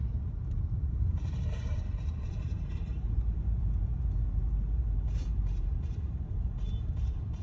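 Car cabin noise while driving: a steady low rumble of engine and tyres on the road, easing somewhat about six seconds in, with a few light clicks and rattles.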